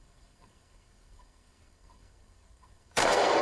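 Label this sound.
pistol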